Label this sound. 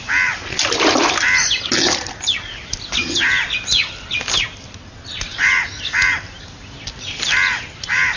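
crow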